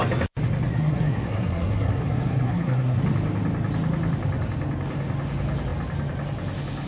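Steady low hum under an even background noise, cutting out for an instant about half a second in.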